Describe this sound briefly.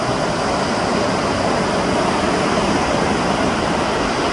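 Sea surf washing onto the shore as a steady rushing noise.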